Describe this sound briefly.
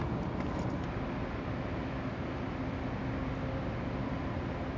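Steady outdoor ambient rumble.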